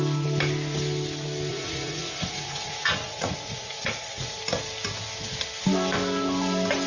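Sliced onions sizzling as they fry in a stainless steel pot, stirred with a spatula that knocks and scrapes against the pot in scattered sharp clicks. A steady low tone sounds in the background and drops out for a few seconds midway.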